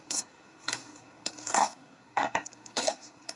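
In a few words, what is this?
kitchen utensils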